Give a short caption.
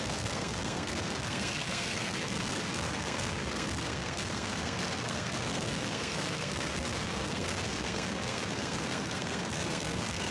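Mascletà firecrackers going off in a dense, unbroken rattle of bangs at ground level.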